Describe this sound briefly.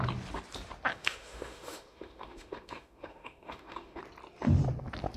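Wet close-up chewing, biting and lip-smacking of people eating juicy steamed pork momos by hand.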